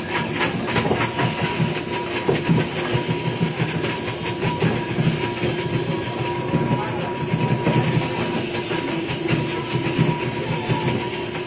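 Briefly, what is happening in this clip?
Electric ice block crusher running, a steady motor hum under fast, even clattering as ice is shredded and crushed ice spills from the outlet.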